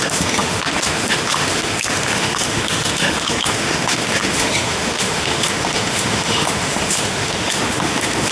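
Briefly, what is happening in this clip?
Small dog licking and smacking sticky peanut butter from a ceramic bowl: a continuous run of irregular wet clicks from tongue and jaws, with a few sharper ones.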